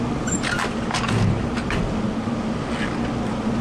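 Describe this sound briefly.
Metal clicks and clunks of a hand-operated hard-candy cutter press as its hinged, ribbed metal lid is closed down by the handle onto a rope of candy and lifted again.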